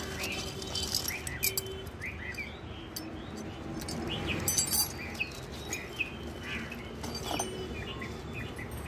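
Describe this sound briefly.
Small birds chirping repeatedly, with scattered sharp clicks and rustling as hand tools and spare parts are handled.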